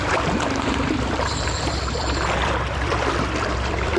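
Water lapping, with a steady low rumble underneath and scattered small clicks.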